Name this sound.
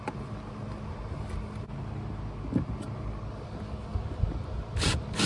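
cordless drill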